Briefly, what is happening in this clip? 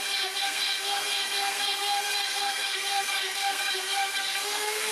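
Electric plunge router running at full speed while cutting loose-tenon slots in hardwood frame parts on a slot-mortising jig, a steady whine.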